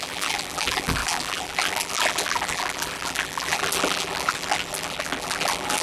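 Dogs crunching and chewing small hard treats: many irregular sharp clicks and crackles, several a second, with one low thump about a second in.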